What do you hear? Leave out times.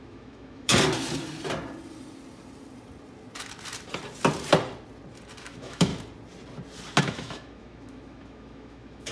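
Metal baking sheets being slid onto an oven's wire racks.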